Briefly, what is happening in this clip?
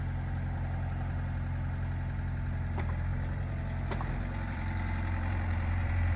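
Wacker Neuson 3503 mini excavator's 32-horsepower Yanmar diesel running steadily.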